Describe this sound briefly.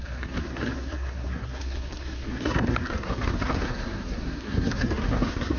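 Mountain bike descending a rough dirt and rock trail, heard from on the bike: tyres rolling and the bike rattling and clattering over bumps.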